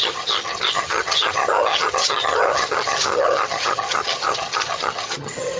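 A large dog panting rapidly, several quick breaths a second, that cuts off suddenly near the end, where a faint steady tone starts.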